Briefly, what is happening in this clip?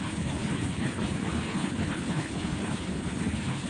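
Long Indian Railways goods train of open box wagons rolling past at close range, a steady rumble of wheels on the rails.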